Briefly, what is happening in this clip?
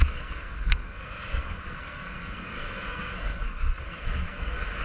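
Mountain bike rolling down a dirt singletrack, with the wind rushing over the microphone and the rattle of the tyres and frame.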